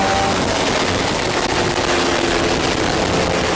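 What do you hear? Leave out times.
Kawasaki Ninja 300 race bike's parallel-twin engine running hard, heard onboard over wind rush.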